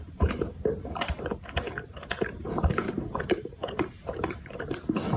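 Boerboel gnawing on a chew held between its paws: a run of irregular, quiet crunches and clicks of teeth on the chew.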